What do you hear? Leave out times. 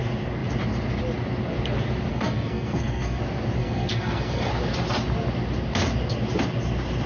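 Steady low mechanical hum.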